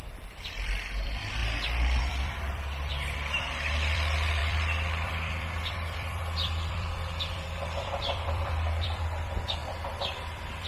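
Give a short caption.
Outdoor background: a steady low rumble that swells and dips.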